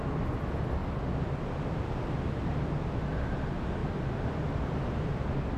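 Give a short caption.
Steady rush and low rumble of flowing water in the channel of an Intamin river rapids ride, heard from a round raft floating along it.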